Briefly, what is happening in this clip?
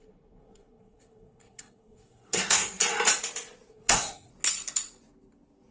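Metal clanking and knocking in a workshop.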